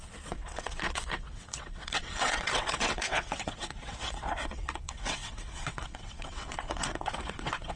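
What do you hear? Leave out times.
Stiff clear plastic blister packaging being pried open by hand, crackling and snapping irregularly.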